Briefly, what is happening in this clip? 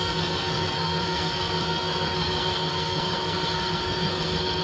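Metalworking lathe running under power while facing a cast cylinder cover: a steady machine hum with several fixed whining tones.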